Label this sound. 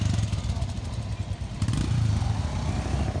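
motorcycle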